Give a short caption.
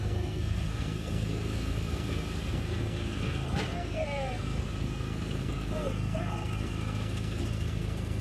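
Small petrol engines of Tomorrowland Speedway ride cars running.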